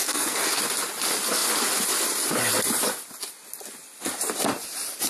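Rummaging among tools and parts on a workbench: rustling and small clatters for about three seconds, then quieter with a few sharp knocks of metal parts being picked up and set down, the loudest about four and a half seconds in.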